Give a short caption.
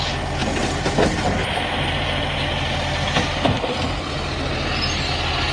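Side-loading recycling truck running steadily while its hydraulic arm holds a bin tipped over the hopper.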